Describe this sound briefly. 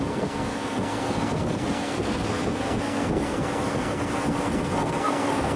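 Pontoon boat's motor running steadily at speed, with water rushing along the hull and wind buffeting the microphone.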